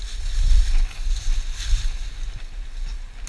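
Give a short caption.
Footsteps crunching and scuffing through dry leaf litter and twigs down a slope, at an uneven pace, over a steady low rumble on the microphone.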